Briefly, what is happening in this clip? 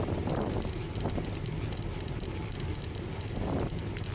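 A bicycle being ridden on the road: steady tyre and road rumble with wind gusting over the microphone and fine crackling ticks throughout.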